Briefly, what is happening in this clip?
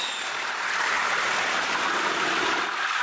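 Class 37 diesel locomotive 37607 running hard at full power, its English Electric V12 engine thrashing as it passes and pulls away.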